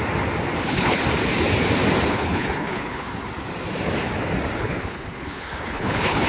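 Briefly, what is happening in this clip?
Small waves breaking and washing up on a sandy beach.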